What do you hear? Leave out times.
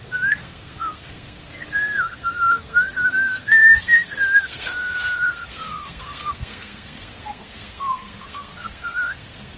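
A person whistling faintly, a slow wandering tune whose single pitch slides up and down.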